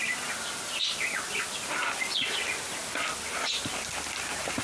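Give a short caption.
Kitten playing in a plastic basin: irregular scratches and knocks on the plastic.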